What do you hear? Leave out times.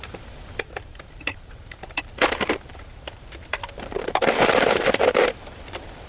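Scattered clicks, taps and rattles of hands and small tools working wires in a metal electrical box.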